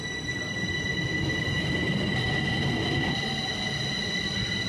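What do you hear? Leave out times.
Metro train running alongside the platform.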